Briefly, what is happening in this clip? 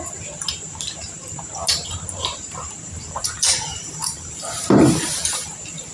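Close-up eating sounds: wet chewing and mouth clicks of several people eating fried fish balls and kikiam, with forks tapping on a plastic container, in many quick irregular clicks.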